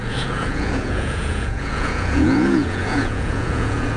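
CF Moto 800MT's parallel-twin engine running under steady wind and gravel noise as the motorcycle rides a dirt track, with a brief rise and fall in engine pitch about two and a half seconds in.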